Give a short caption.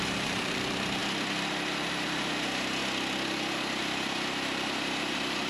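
Portable band sawmill's gas engine running under load while the band blade cuts through a log, with a steady rasping hiss over the engine.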